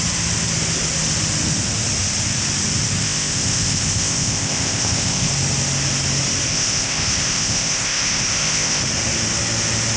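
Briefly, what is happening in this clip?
Motorcycle engine under heavy wind rush at highway speed.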